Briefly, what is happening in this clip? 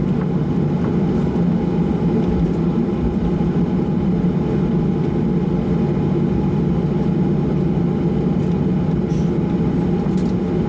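Cabin noise inside a Boeing 737-800 taxiing: a steady low rumble from its CFM56 turbofans at taxi power and the rolling landing gear.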